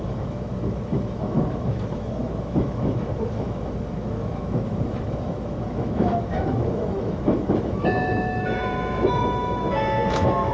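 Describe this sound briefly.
Odoriko limited express train running, heard from inside the car: a steady low rumble with scattered clicks and rattles from the wheels and car body.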